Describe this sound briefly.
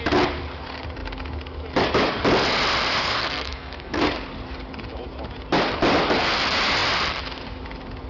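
Fireworks display firing in volleys.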